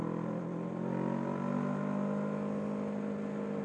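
Kawasaki Ninja motorcycle engine running steadily at cruising speed while riding, its pitch rising slightly about a second in and then easing gently.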